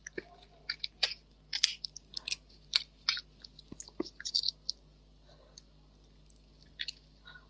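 Raw red shrimp being peeled by hand: the shell and head pulled apart with a run of small, irregular crackles and clicks, pausing for a couple of seconds past the middle.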